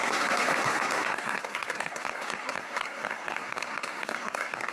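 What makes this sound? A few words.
audience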